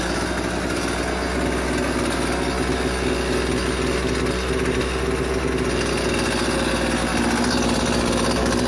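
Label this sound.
string trimmer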